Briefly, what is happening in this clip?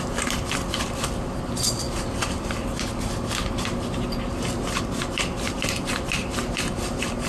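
Hand-twisted pepper grinder cracking peppercorns.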